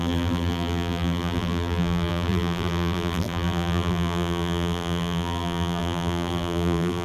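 R151 metro train running along the station platform: a steady low rumble.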